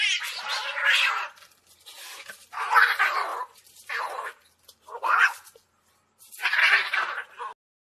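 A frightened cat hissing and spitting defensively, in about five noisy bursts.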